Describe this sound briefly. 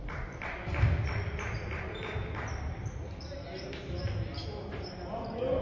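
Basketball bouncing on a hardwood gym floor during play, with players and spectators calling out and the sound echoing round the large gym.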